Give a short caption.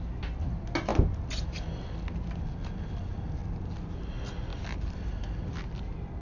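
Steady low rumble with scattered short clicks and knocks.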